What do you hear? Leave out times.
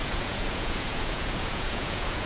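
A few sparse, faint clicks of a computer mouse.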